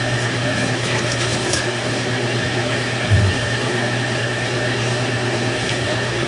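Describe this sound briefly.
Steady electrical mains hum, with a handful of sharp clicks and taps scattered through it.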